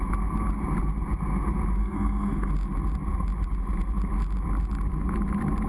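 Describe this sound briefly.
Steady rumbling noise of a fatbike ridden over a snow-packed road, picked up by a camera mounted on the bike: wind on the microphone mixed with the fat tyres rolling over snow.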